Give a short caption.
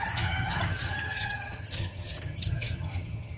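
A rooster crowing in the background, with faint clicks of handling at the pot.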